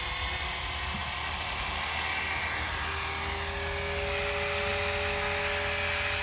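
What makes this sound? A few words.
RC helicopter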